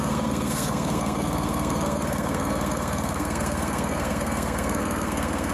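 Small gasoline engine of a Woodland Mills HM122 portable bandsaw mill running steadily, a smooth even putter.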